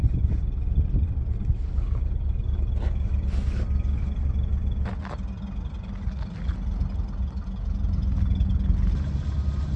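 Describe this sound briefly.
Toyota FJ40 Land Cruiser's 2F inline-six petrol engine idling steadily.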